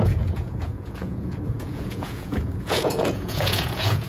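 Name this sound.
handling clatter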